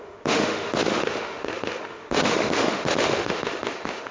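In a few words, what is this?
fireworks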